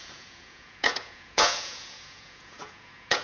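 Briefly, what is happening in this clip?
Orange plastic top plates being clicked, one after another, onto the segments of a Bretby cable-handler chain lying in a steel channel.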